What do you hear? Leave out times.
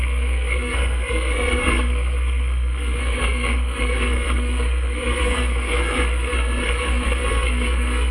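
2007 Harley-Davidson Fat Boy's air-cooled Twin Cam 96 V-twin running steadily under way, heard from a camera mounted on the bike with a constant low rumble underneath. One sharp click late on.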